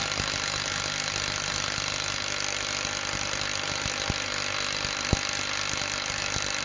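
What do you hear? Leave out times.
Dongcheng DCPB02-18 cordless brushless impact wrench in low mode, hammering steadily on a wheel bolt torqued to 200 Nm to break it loose.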